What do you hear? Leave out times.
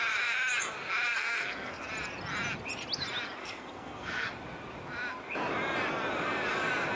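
A crow calling.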